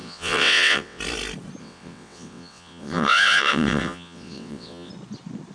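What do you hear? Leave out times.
Horse whinnying: a long whinny that breaks into a run of shorter pulses.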